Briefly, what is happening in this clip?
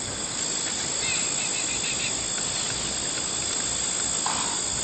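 Bush ambience: steady, high-pitched insect trilling.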